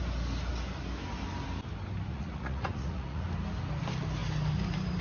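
Steady low rumble of road traffic, with a few light clicks and taps.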